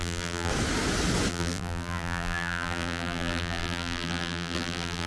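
Mediterranean waves breaking and washing over a pebble beach, the rush of water and shingle swelling to its loudest past the middle.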